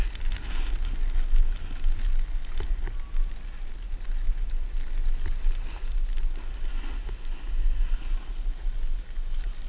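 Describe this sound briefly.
Snowboard sliding and scraping over packed snow while wind buffets the camera's microphone as a low rumble.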